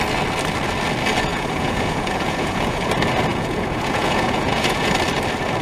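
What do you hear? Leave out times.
Heavy rain falling on an RV's roof and windows, heard from inside: a steady, dense patter with no letup.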